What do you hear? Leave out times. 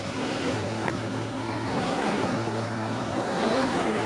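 Aircraft cabin noise in flight.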